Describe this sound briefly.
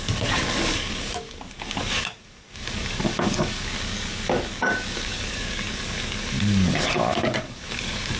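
A spoon stirring thick, nearly dry cheeseburger rice in a pot, with many short scrapes and taps of the spoon against the pot over a steady sizzle of the mixture cooking down.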